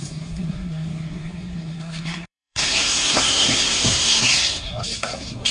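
Power drill running with a steady high whine for about two seconds, then stopping, followed by a few knocks, during work on a window-type air conditioner.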